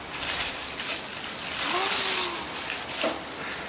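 Plastic bag rustling and crinkling in irregular bursts as a macaque rummages through it with its hands, with a brief pitched sound a little over two seconds in.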